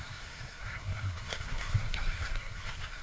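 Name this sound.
snowmobile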